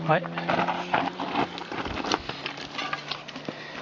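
Mountain bikes rolling down a rocky forest singletrack: tyres crunching over gravel and stones and the bikes rattling in many scattered clicks. A steady low hum runs underneath and drops out for a moment midway.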